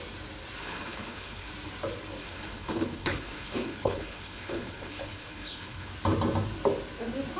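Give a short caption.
Vegetables and meat sizzling in a hot nonstick pot while a wooden spatula stirs them: a steady frying hiss with scattered knocks and scrapes of the spatula against the pot.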